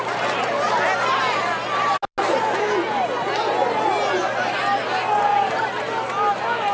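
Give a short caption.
Spectators in the stands at a football game talking and calling out over one another in a steady crowd chatter.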